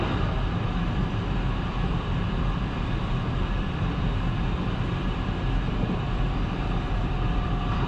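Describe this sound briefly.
Kintetsu 22000 series ACE limited express train running at speed, heard from inside the car: a steady rumble of wheels on rail.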